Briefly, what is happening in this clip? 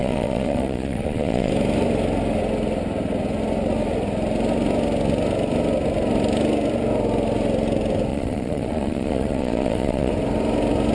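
Quad bike (ATV) engine running continuously under load, its pitch rising and falling with the throttle, heard from the machine itself over a constant low rumble of the ride.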